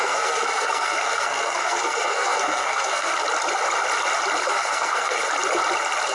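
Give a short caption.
Shallow river running over stones in a steady, even babble.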